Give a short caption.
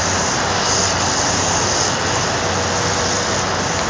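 Steady hum of distant city and freeway traffic.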